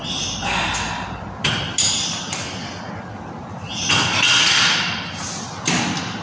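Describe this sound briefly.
Cable weight-stack machine being worked through rows.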